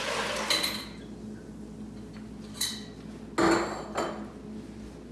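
Broth pouring into a metal soup pot, finishing about a second in. Then a few sharp clinks and one loud ringing clank of the pot and kitchen utensils on the stovetop, with a smaller knock just after it.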